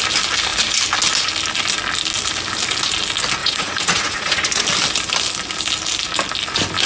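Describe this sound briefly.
Takoyaki frying in a hot sandwich cooker on a portable gas stove.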